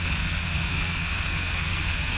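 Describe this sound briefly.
Steady drone of a light aircraft's piston engine and propeller, heard from on board in flight, with a deep, even hum under a higher steady whine.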